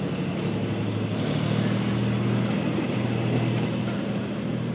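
Thai passenger train carriages rolling past on the rails: a steady rumble of wheels and running gear with a low hum beneath it.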